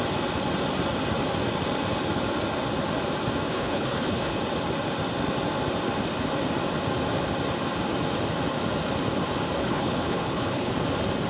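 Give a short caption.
Jet engines of an Airbus A320 airliner running at taxi power, a continuous loud rush with a steady high whine.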